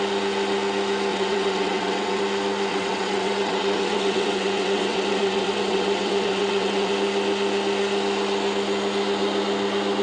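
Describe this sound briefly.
DeWalt DW735 thickness planer running with no load, its universal motor and cutter head giving a steady whine with a strong hum that does not change.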